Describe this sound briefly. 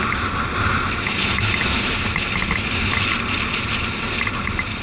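Wind rushing over a helmet-mounted camera and the steady roll of a downhill skateboard's wheels on asphalt at racing speed, with scattered short ticks throughout.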